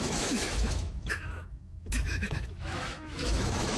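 A heavy desk dragged scraping across the floor and shoved against a door, in two rough pushes with a short pause between.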